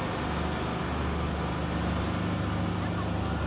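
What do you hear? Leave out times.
Rosenbauer Panther 6×6 airport crash tender's diesel engine running steadily as the big truck drives across wet tarmac, with a rushing noise of tyres and water spray over the engine hum.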